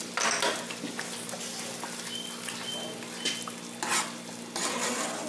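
Tomato purée sizzling quietly in bacon fat in a saucepan on a gas stove, over a faint steady hum. A few light knocks and clinks of cookware come through, the loudest about half a second in.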